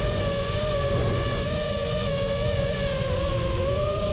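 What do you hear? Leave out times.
FPV racing quadcopter's electric motors and propellers whining in flight, the pitch wavering gently up and down with the throttle, over a low rush of wind on the drone's camera microphone.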